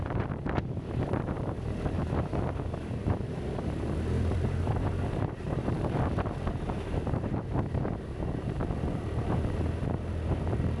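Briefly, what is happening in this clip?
Kymco Xtown 300i maxi scooter's single-cylinder engine running steadily as it climbs, with heavy wind buffeting on the microphone.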